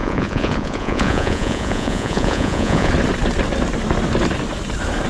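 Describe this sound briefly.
Trek Fuel EX 7 mountain bike riding down a dry dirt forest trail: knobby Maxxis Minion tyres rolling over dirt and roots, with continual small clicks and rattles from the bike over the rough ground.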